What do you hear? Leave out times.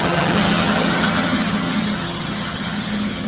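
Avon 400DL inflatable jet boat's engine running steadily at speed.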